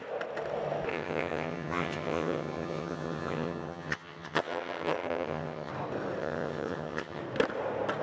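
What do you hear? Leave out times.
Skateboard wheels rolling on smooth concrete, with many sharp pops and clattering board landings from flip tricks at irregular intervals.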